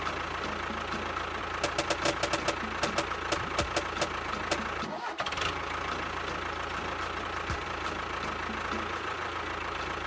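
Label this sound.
motor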